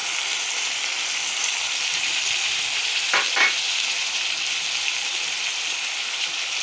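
Chopped tomatoes sizzling in hot oil with browned beef and onions in a metal pot: a steady frying hiss. Two quick clicks come about halfway through.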